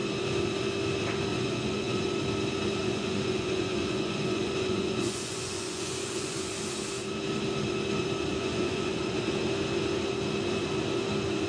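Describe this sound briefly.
Woodworking machinery in an automated furniture-component production line running with a steady hum made of several constant tones.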